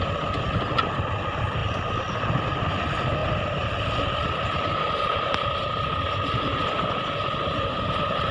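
Heavy diesel machinery running steadily, a crawler excavator at work loading ore, with a constant high whine over the engine rumble. One light click about half a second in.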